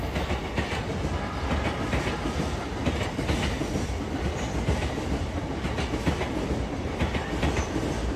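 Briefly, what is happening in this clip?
Passenger train running past, its wheels clattering over the rail joints with a heavy rumble.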